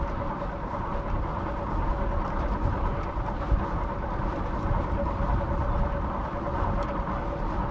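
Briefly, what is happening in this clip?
Steady rolling-vehicle noise with a constant two-tone hum, unchanging throughout.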